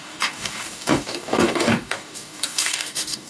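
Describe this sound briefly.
Sheets of cardstock being handled and slid across a craft mat: irregular rubbing and scraping, with scattered light taps as a metal die and plastic cutting plate are set in place.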